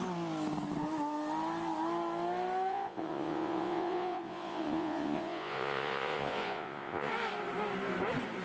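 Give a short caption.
Porsche 911 GT3 naturally aspirated flat-six rally engines at full throttle, the pitch climbing through each gear and dropping sharply on gear changes and braking, over and over as the cars pass at racing speed.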